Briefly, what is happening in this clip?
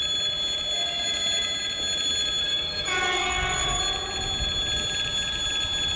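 Level-crossing warning signal ringing steadily while a freight train rolls through the crossing with a continuous rumble of wagons on the rails.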